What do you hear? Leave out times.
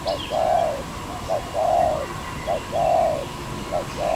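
Spotted dove cooing.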